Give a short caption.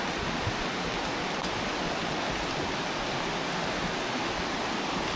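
A rushing stream: a steady wash of water noise.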